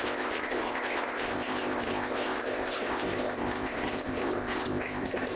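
Audience applauding: many hands clapping in a dense, steady stream.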